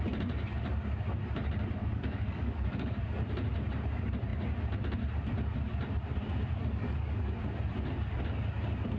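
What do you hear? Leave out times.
Volvo coach engine and road noise heard from the driver's cab at highway speed, loud and steady.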